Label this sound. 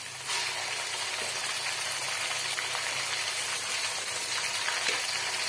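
frying food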